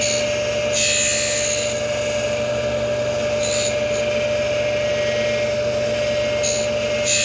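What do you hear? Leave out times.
Tool post grinder running with a steady motor whine while its wheel grinds the teeth of a horizontal milling cutter.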